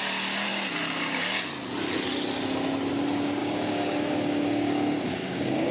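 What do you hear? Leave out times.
Mud-racing pickup truck engine at high revs, the pitch climbing and falling with the throttle as the truck slides through the mud.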